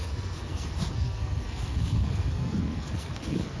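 Wind buffeting the microphone: an uneven low rumble that swells and fades.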